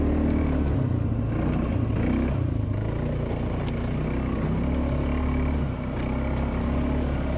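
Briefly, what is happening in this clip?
ATV (quad) engine being ridden along a trail, revving up and down; its pitch climbs again and again with bursts of throttle.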